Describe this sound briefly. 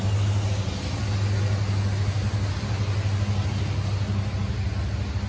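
Diesel-electric freight locomotives passing under power with a double-stack container train.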